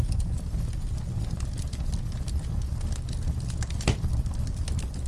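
Wood fire crackling, with scattered small pops and one sharper pop about three and a half seconds in, over a steady low rumble.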